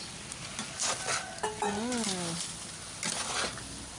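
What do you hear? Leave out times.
Sliced bitter melon stir-frying in a metal wok: a steady sizzle, with the metal spatula scraping and knocking against the pan several times as the slices are tossed.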